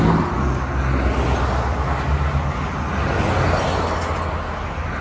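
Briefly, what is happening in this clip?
Highway traffic passing.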